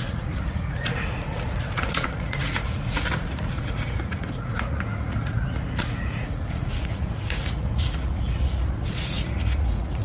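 Paper being folded and creased by hand: scattered rustling and crinkling with short sharp crackles as the folds are pressed, the sharpest about 2 seconds in.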